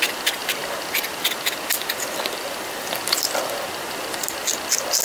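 Small scissors snipping through the rubbery skin of a squishy toy tomato: a scatter of faint, quiet snips and clicks, with one sharper snip about two seconds in.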